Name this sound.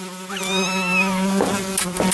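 cat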